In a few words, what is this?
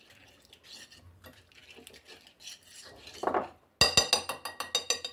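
spoon and bowl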